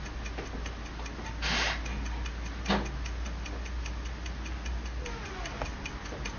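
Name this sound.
clock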